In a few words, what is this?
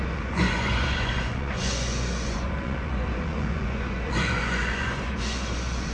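breathing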